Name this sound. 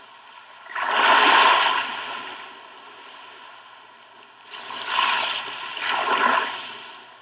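sea waves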